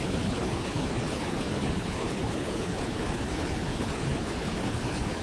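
Muddy floodwater rushing in a fast torrent, a loud steady wash of water noise with no pauses.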